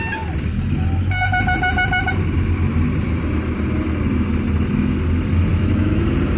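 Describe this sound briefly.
Diesel engines of mobile cranes running and revving as they lift a steel boat, their pitch rising and falling slowly as they take the load.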